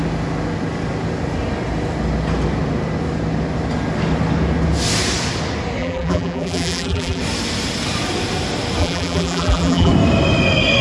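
R32 subway train rolling slowly into a station, with a steady traction-motor hum and a short hiss about halfway through. Near the end it gets louder as the cars pass, and the wheels begin to squeal high and thin.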